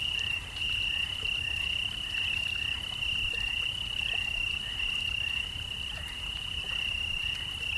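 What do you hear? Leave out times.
Chorus of calling animals: a steady, unbroken high trill.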